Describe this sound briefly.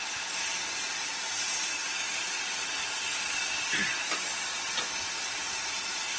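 Steady hiss of steam in the cab of steam locomotive No. 40.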